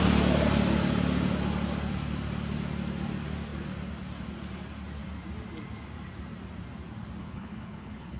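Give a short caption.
A motor vehicle passing by.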